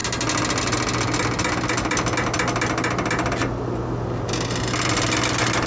Sound effects > Objects / House appliances
Stovetop Heat Creaking 2
Closeup sound of heat stress on metal from a saucepan on a stovetop range as it heats.
heat, stove, kitchen, metal, stress, range, stovetop